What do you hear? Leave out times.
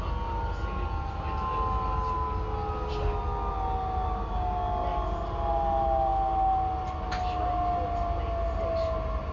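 Class 442 (Bombardier Talent 2) electric multiple unit's traction drive whining over the steady low rumble of the running train, heard from the driver's cab.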